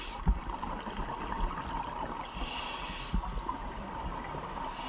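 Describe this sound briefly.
Scuba diver breathing through a regulator underwater.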